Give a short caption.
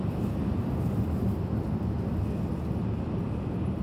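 Steady low rumble of a Shinkansen bullet train heard from inside the passenger cabin.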